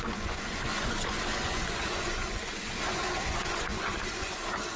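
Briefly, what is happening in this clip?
Mountain bike descending a rough trail, heard from a bike-mounted action camera: wind buffeting the microphone, tyres on dirt and the bike clattering over bumps in many short knocks.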